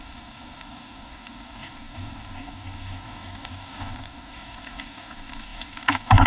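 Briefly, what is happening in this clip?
Close knocks and clatters near the microphone.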